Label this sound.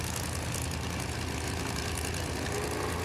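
drag racing car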